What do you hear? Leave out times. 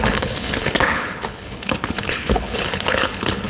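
Hands crushing and crumbling chunks of gym chalk coated in cornstarch: a dense, continuous crunching and crackling as the pieces break apart in the fingers and fall back onto the powder.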